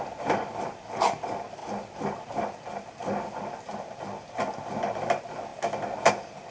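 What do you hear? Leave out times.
Fingers rubbing and smoothing the wall of a soft, freshly coiled clay pot: a faint, irregular scraping with scattered small clicks and knocks.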